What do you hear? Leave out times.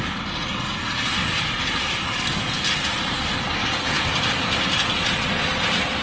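Combine running while harvesting corn: a steady engine hum under a busy mechanical rattle.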